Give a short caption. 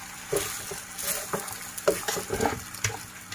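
A wooden spatula stirring and tossing penne pasta in sauce in a non-stick pan, with irregular knocks and scrapes of the spatula against the pan. A steady sizzle from the hot pan runs underneath.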